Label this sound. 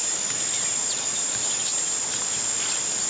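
insects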